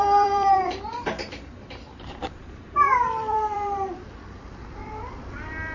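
Cat yowling in a territorial standoff between a feral orange tabby and house cats through a glass door: two long, slowly falling calls, the first at the start and the second about three seconds in, then a shorter call near the end. A few soft knocks come between the first two calls.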